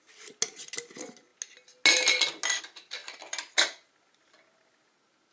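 Kitchenware being handled while grated beeswax is measured out: a glass jar and a metal measuring cup and spoon clinking, rattling and scraping for about four seconds. The sound is loudest about two seconds in and ends with a sharp knock.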